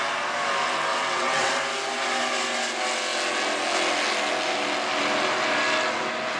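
Stock Eliminator drag cars launching off the starting line and accelerating hard at full throttle down the strip, with loud, continuous engine sound throughout.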